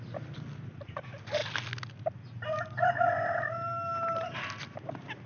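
A Serama bantam rooster crows once, a single call about two seconds long starting about two and a half seconds in, as a territorial display. Short noisy flurries of wing flapping come before and after the crow.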